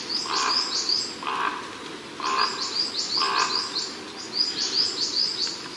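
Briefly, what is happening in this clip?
A songbird singing in the forest: phrases of quick, high, repeated chirping notes, several times over.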